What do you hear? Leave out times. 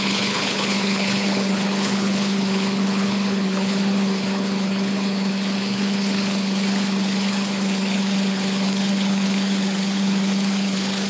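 Small gas engine of a walk-behind leaf blower running steadily.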